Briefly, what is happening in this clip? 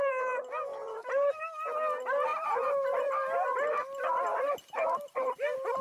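A pack of beagles baying together, several voices overlapping almost without pause, as the hounds run a rabbit's scent trail.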